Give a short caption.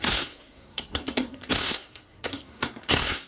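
Hand socket ratchet clicking in a string of short, uneven bursts as bolts on a VW gearbox housing are run down and tightened.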